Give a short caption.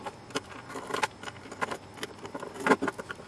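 Small screws and metal parts being handled during the disassembly of a circuit board from its metal housing: scattered clicks, taps and light scrapes on a wooden bench.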